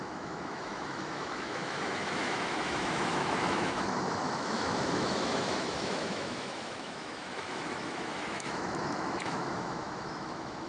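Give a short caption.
Small waves breaking on a sandy beach.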